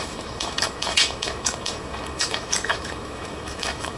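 A person chewing fresh rau răm (Vietnamese coriander) stems and leaves: a run of irregular crisp crunches and wet mouth clicks, the sharpest about a second in.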